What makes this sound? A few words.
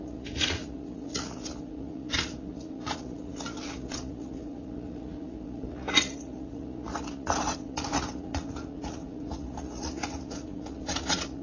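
tongs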